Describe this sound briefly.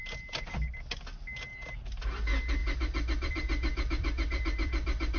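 A few clicks and short high beeps.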